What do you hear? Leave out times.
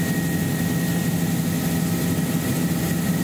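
Helicopter engine and rotors heard inside the cabin in cruising flight: a steady low drone with a thin, constant whine above it.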